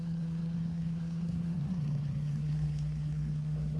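An engine running at a steady speed, giving a low, even hum that does not rise or fall.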